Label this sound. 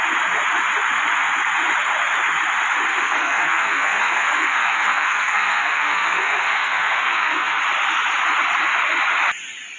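stream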